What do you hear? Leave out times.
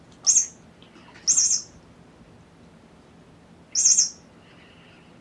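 Kitten mewing: three loud, high-pitched mews.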